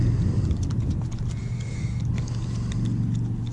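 Steady low hum of a boat engine running at low revs, with scattered light clicks and rattles from handling the fish and tackle.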